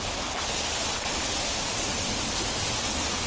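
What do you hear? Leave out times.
Steady outdoor hiss, with three brief sharp clicks.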